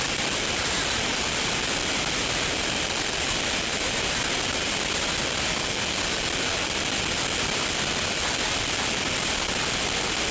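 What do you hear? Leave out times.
Loud, steady hiss that holds an even level, with no distinct events in it.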